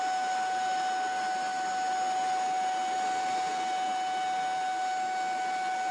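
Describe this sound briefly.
Water from a concrete dam's spillway gates, a steady loud rushing noise. A steady high-pitched tone with overtones sounds over it without a break.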